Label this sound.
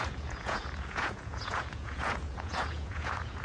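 footsteps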